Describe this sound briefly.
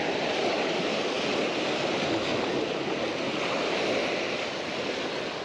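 Waves breaking and washing against the stone blocks of a rock jetty: a steady surf wash with no let-up.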